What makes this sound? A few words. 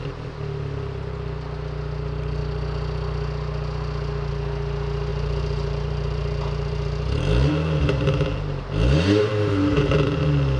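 car exhaust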